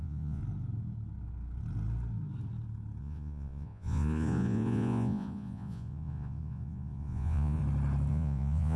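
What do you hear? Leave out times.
Jeep engine revving in repeated bursts of throttle, its pitch rising and falling, while crawling over rocks.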